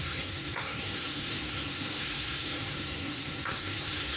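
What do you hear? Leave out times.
Eggplant pieces sizzling and frying in a nonstick wok as a spatula stirs them, with a steady hiss.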